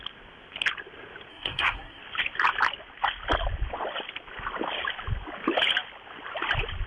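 Small waves lapping and splashing close by, in irregular splashes of different strengths, with a few low thumps among them.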